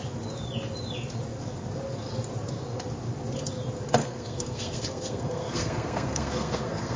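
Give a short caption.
Wood fire burning with irregular sharp crackles and pops, and small birds chirping in the background.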